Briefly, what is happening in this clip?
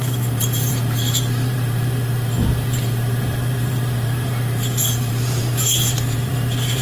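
Metal parts of a Sony U-matic video head drum being handled while it is taken apart.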